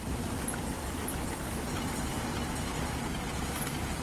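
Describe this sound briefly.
Steady, dense rumble of heavy vehicle engines, with no separate blasts or shots standing out.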